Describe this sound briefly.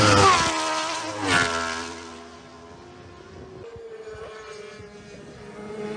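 Race motorcycles passing flat out on an open road.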